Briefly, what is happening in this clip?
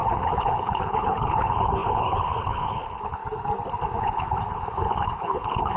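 Underwater ambience picked up by a diver's camera: a steady watery hiss with fine crackling.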